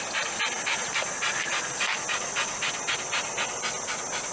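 A dog panting quickly and steadily, about four or five breaths a second, worn out from retrieving a tennis ball over and over in the heat.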